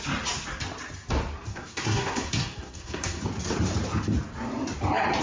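Dogs playing rough: whining and vocalising through the play while their paws scuffle on a hard floor, with a louder, higher-pitched cry about five seconds in.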